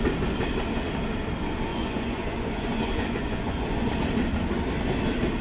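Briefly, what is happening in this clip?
Freight train passing close by on the rails, its wagon wheels knocking over the rail joints in a steady repeating rhythm.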